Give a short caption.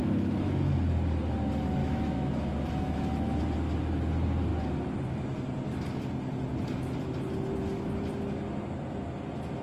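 Cabin sound of a 2007 New Flyer D60LFR articulated bus's Cummins ISM diesel and Allison B500R6 drivetrain pulling away from a stop.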